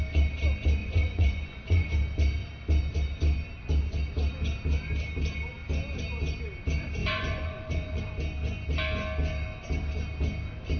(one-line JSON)
{"title": "Chongqing S. Rd., Taipei City - Parade", "date": "2014-02-28 15:09:00", "description": "Parade, Pedestrian, Traffic Sound, In the corner of the street\nPlease turn up the volume a little\nBinaural recordings, Sony PCM D100 + Soundman OKM II", "latitude": "25.05", "longitude": "121.51", "timezone": "Asia/Taipei"}